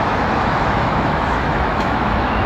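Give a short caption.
Steady hum of distant road traffic.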